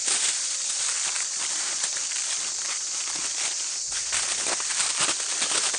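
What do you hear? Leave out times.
Aluminium foil being crumpled and pressed down around a clay baking dish.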